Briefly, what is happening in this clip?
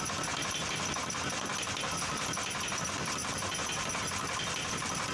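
Power forging hammer running and striking a red-hot iron bar in a rapid, steady series of blows, drawing the bar out into a sickle blank.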